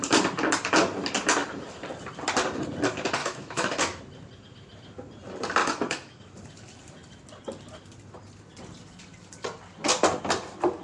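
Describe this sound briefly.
Siberian Husky chewing and pushing a crushed plastic bottle about, the thin plastic crackling and crunching in repeated bursts.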